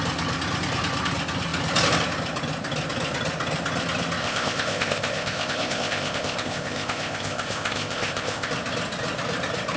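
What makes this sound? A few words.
engine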